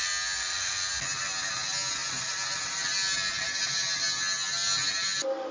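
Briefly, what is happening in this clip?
Cordless electric beard trimmer buzzing steadily as it trims a beard.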